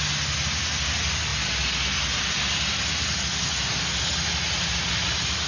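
Vapor blasting nozzle spraying water, abrasive and high-pressure air onto concrete to etch it: a steady loud hiss over a low hum, fading out near the end.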